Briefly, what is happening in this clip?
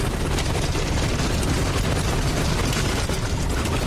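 Loud, steady road noise from inside the cabin of a Toyota four-wheel-drive on a rough dirt road: a deep rumble of engine and tyres on gravel, with constant rattling of the body over the bumps.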